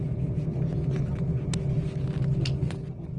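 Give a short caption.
Inside a moving Thalys high-speed train.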